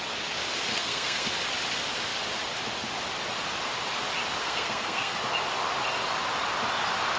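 Steady outdoor ambient hiss of wind and distant water, with a few faint, short high chirps about two-thirds of the way through.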